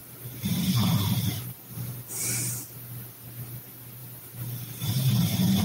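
Woman snoring in her sleep, mouth open: two rattling snores about four seconds apart, with a breathy hiss of exhaled air between them.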